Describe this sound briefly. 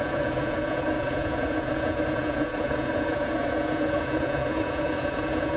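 A burner rig running, its hot exhaust flowing out of the open end of a long metal pipe as a loud, steady, engine-like drone that holds one pitch with several steady overtones.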